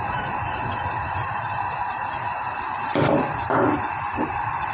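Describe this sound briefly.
Kitchen handling sounds around a stainless steel cooking pot.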